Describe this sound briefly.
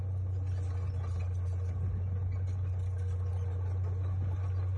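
Diesel engine of heavy earthmoving machinery running steadily, a deep, constant low hum with no change in speed.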